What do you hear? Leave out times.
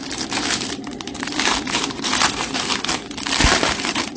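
Thin clear plastic bags crinkling as they are handled: a small zip-lock bag of diamond-painting drills is pulled from a larger clear plastic bag. The result is an irregular run of rustles and crackles.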